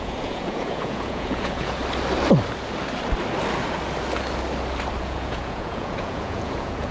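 Steady rush of wind and waves around a boat at sea, with a low steady hum underneath. About two and a half seconds in there is a brief falling tone.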